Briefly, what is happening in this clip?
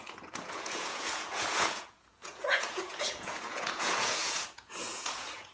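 Crumpled brown kraft packing paper rustling and crinkling as it is pulled out of a cardboard box, in irregular bursts with short pauses.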